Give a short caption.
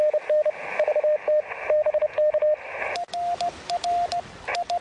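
Morse code tones from a Yaesu FT-817 transceiver's speaker over hissing band noise.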